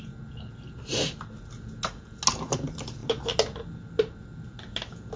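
Handling noise from a facial steamer being filled and fitted together: scattered light clicks and taps of plastic parts, with a short swish about half a second in.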